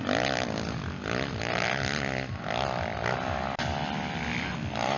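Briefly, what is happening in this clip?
Several motocross bike engines revving on a dirt track, the pitch climbing and falling back again and again as the bikes accelerate and back off through the jumps and turns.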